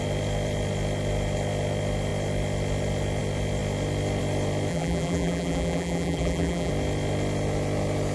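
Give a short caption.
Steady electric hum of a saltwater aquarium's homemade protein skimmer pump running.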